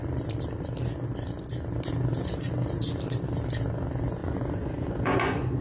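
Shrimp, mussels and clams simmering in a pan of thin sauce, bubbling and crackling over a steady low hum. There is one short, louder sound about four and a half seconds in.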